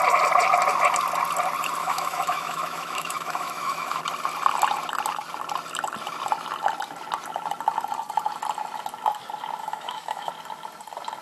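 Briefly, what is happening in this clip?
Keurig coffee maker brewing, a thin stream of coffee pouring and trickling into a ceramic mug.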